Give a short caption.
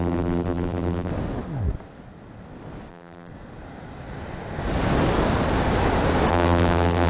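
Wind rushing over an RC hotliner in flight.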